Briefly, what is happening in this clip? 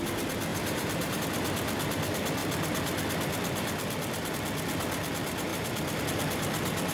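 Automatic warp knotting machine running while it ties warp threads, its knotting mechanism making a rapid, even, steady clatter.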